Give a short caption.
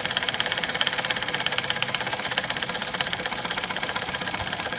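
Mamod MM2 model steam engine's single oscillating cylinder running with a rapid, steady beat of exhausting steam. The owner blames its poor running on priming: too much water in the boiler, carrying water into the cylinder.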